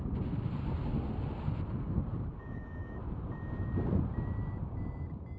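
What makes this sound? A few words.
variometer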